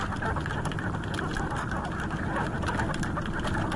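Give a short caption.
Water lapping and splashing against a small outrigger boat's hull on choppy sea, a steady wash with scattered small slaps and clicks.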